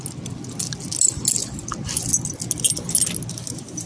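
Small metal dog collar tags jingling and clinking irregularly as the dogs move, with two louder clinks about one and a half seconds in.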